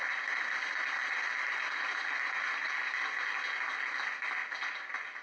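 Audience applauding: a dense run of clapping that thins and fades out near the end.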